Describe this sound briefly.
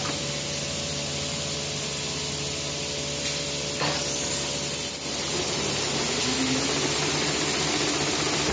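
Maxi roll paper rewinding machine running with a steady mechanical hum, several constant tones and a high hiss.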